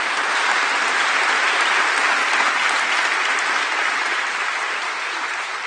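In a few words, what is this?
applause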